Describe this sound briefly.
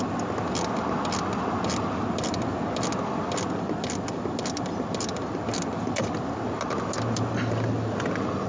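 Irregular metal clicks and taps of a ratchet on a long extension working a screw on a blend door actuator, over a steady background noise.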